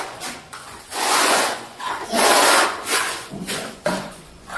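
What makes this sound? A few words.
trowel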